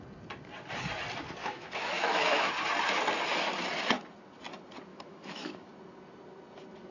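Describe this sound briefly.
Snow shovel scraping along a snowy sidewalk.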